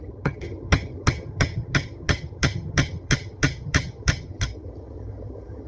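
A hammer tapping in a steady rhythm: about fifteen sharp, evenly spaced blows, roughly three a second, stopping about four and a half seconds in.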